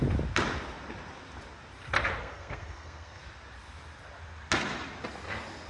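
Fireworks shells bursting in the sky: about five sharp bangs at uneven intervals a second or two apart, each fading briefly.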